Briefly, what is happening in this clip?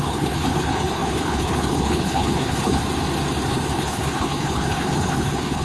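Kubota Dynamax Revo ER470 combine harvester running steadily while it cuts and threshes rice: a continuous diesel engine and machinery drone with a few steady tones through it.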